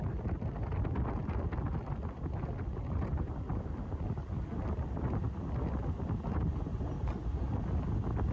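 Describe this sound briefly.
Wind buffeting the microphone at the open door of a moving Mumbai suburban local train, over the steady running noise of its wheels on the rails with frequent sharp clacks.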